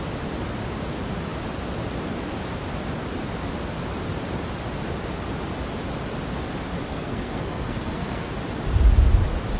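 Steady hiss of background noise, with one dull, low thump about eight and a half seconds in.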